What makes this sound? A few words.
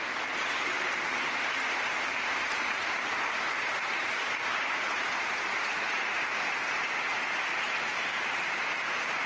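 audience applause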